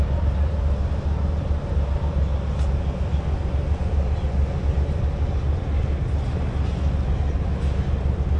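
Outdoor city ambience: a steady low rumble with no distinct events standing out.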